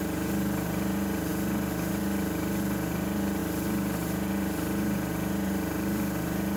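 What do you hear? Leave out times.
Small electric airbrush compressor running steadily, a motor hum with a slow regular pulse, with air hissing from the airbrush as the paint is sprayed.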